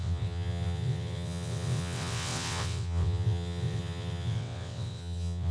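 Wheel loader's diesel engine revving up and falling back twice as it backs up and drives forward. A brief gritty rasp of rock sounds about two seconds in.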